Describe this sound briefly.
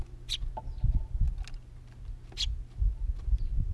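Sparrows feeding on a wooden bird-feeder tray: irregular low knocks and thumps of pecking and hopping on the wood, with about five short, high chirps scattered through.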